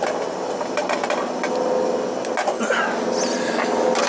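Gas burner of a Trangia camp stove running with a steady hiss under a frying pan, with several light clicks of a spatula against the pan and cookware.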